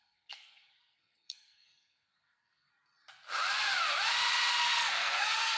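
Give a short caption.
Handheld corded electric drill boring into a wooden plank in three runs, its motor whine dipping and recovering in pitch as the bit bites into the wood.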